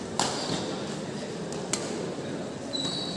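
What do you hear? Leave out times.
Badminton rackets striking a shuttlecock during a rally: a faint hit.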